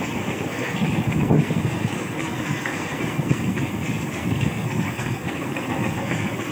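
Farm thresher running steadily under power, with a low churning rumble as dried crop stalks are fed down its chute into the drum.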